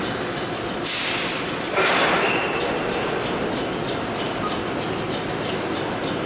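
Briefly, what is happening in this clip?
Vintage 1930s R1–R9 'Arnine' subway cars moving slowly through the station.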